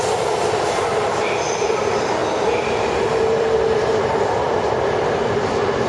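Shinkansen train passing through an underground station without stopping: the tail car rushes past at the start, and a steady, loud roar of wheels and air, echoing in the station, carries on after it, with a steady hum underneath.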